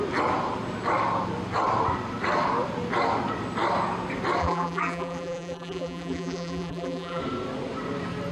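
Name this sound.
dog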